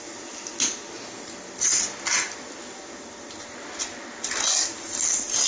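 Dry papery onion skin being peeled with a small knife, crackling and tearing in a series of short scratchy bursts that come closer together near the end.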